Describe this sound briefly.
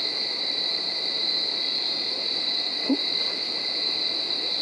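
A steady, high-pitched chorus of night insects such as crickets, unbroken throughout.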